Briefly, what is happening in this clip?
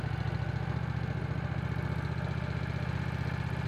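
Wood-Mizer LX150 bandsaw mill's engine running steadily at idle, with the blade not cutting.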